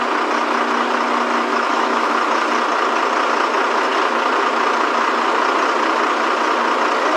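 Lifting crane's engine running steadily as it hoists a motorboat out of the water in slings.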